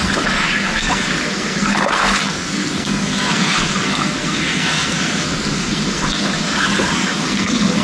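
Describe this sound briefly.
Water splashing and lapping as a hooked Murray cod swirls at the surface.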